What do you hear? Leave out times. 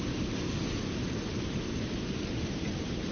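Water pouring over a concrete dam spillway and churning in the tailwater below.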